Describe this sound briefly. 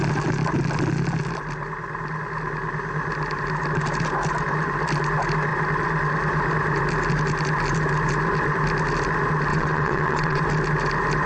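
Car engine running steadily at low speed while the tyres crunch and rattle over a loose gravel track, heard from inside the car's cabin.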